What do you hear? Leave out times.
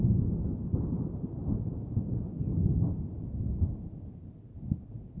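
Distant thunder rumbling in long rolls with scattered crackles.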